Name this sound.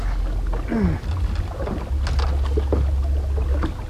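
wind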